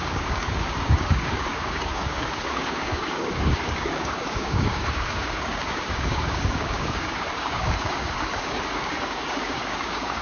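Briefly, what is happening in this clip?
Shallow, rocky stream running steadily over stones.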